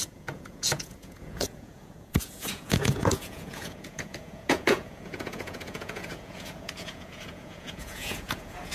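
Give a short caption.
A cardboard CD digipak and its contents being handled.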